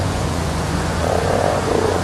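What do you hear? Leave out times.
European common frogs (Rana temporaria) croaking.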